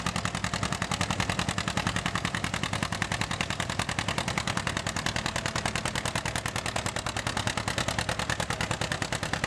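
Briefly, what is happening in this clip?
John Deere two-cylinder tractor engine running steadily with its rapid, even exhaust popping.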